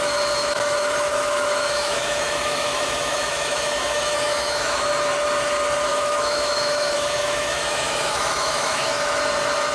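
Handheld hair dryer running steadily, blowing on hair: an even rush of air with a steady whine.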